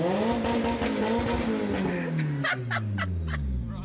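Boosted Honda Civic's four-cylinder engine revved hard from inside the cabin. The pitch climbs quickly, holds high for a couple of seconds, then falls back toward idle near the end.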